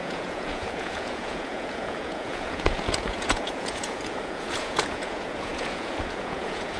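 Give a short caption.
A creek's water rushing steadily.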